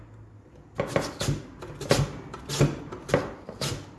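Raw potato being sliced on the slicing blade of a metal box grater: a run of short, quick strokes, about three a second, starting about a second in.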